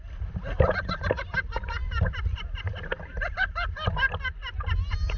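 Shallow seawater sloshing and slapping around a camera held at the surface, many small splashes and drips over a steady low rumble. A high voice calls out briefly near the end.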